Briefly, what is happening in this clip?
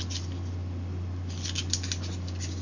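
Crinkling and rustling of plastic packaging being handled and torn open, in irregular crackles with a few sharp clicks.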